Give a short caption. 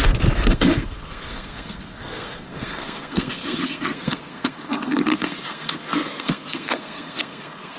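Cardboard animal carrier box being handled, with scattered scrapes and short clicks as its top flaps are worked open.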